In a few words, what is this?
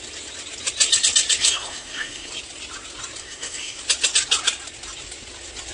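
heron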